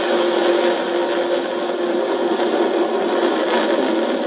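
Rocket engines at liftoff, heard as a steady rushing noise.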